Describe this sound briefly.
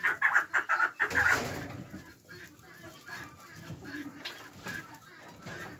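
Farmyard birds calling, chickens among them.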